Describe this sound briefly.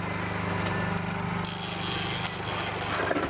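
A boat motor running steadily under a rapid ratcheting of a fishing reel as line is worked on a hooked Chinook salmon.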